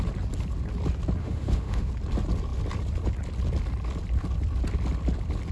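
Stroller wheels rolling over coarse asphalt: a steady low rumble dotted with many small crackles, with wind on the microphone.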